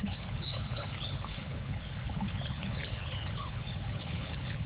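Scattered short, high animal chirps and whistles, some gliding in pitch, over a steady low rumble, with a few soft clicks.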